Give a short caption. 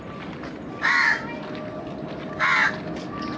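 A crow cawing.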